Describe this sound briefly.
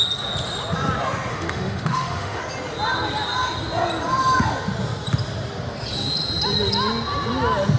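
Basketball game on a hardwood gym court: a ball bouncing as players dribble, sneakers squeaking in short chirps, and players and spectators calling out, all echoing in a large hall.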